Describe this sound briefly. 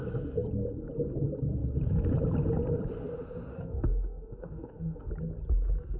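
Scuba diver breathing through a regulator underwater.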